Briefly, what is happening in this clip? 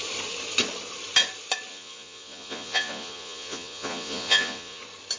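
Onion-garlic paste frying in a pressure cooker while a steel ladle stirs it.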